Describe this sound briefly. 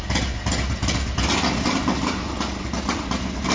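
Air-cooled V-twin engine of a 2006 Iron Horse chopper running after a cold start, with a steady lumpy idle.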